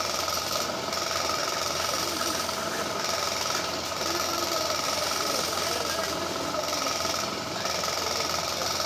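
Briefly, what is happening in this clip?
Wood lathe running while a hand-held turning chisel cuts into a spinning wooden baluster: a steady motor hum under the scraping of the cut, which eases off for a moment several times as the tool is shifted.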